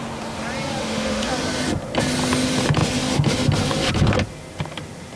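Steady low motor hum heard from inside a car, with a few light knocks scattered through it. The hum drops away near the end.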